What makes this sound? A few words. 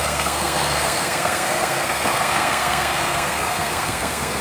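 diesel railcar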